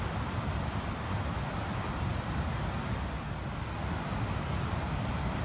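Ocean surf breaking along a sandy beach: a steady, unbroken rush of waves with a strong low rumble.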